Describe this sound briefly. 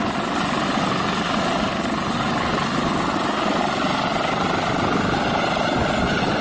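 Eurocopter AS365 N2 Dauphin helicopter running on the ground with its twin turboshaft engines up to speed and the rotors turning.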